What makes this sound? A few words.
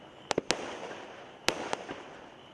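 fireworks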